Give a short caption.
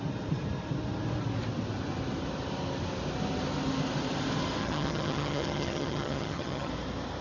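ROPA Panther self-propelled sugar beet harvester running while lifting beet: a steady din of engine and machinery.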